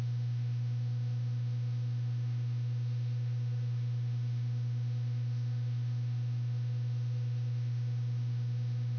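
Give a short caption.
A steady low hum with a stack of overtones above it, unchanging in pitch and level.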